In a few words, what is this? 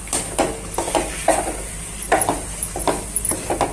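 stirring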